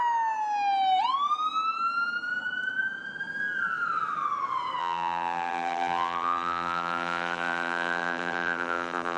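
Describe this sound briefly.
Ambulance siren wailing in slow rising and falling sweeps.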